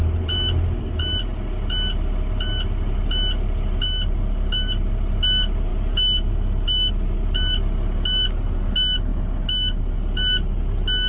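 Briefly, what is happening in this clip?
A few sharp clicks and knocks.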